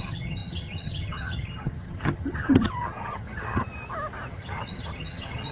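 A songbird singing phrases of quick, high, repeated chirps near the start and again near the end. In the middle, Pomeranian puppies give a few short squeaks and yips, the loudest about two and a half seconds in.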